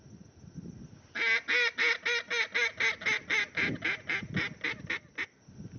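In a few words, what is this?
duck quacks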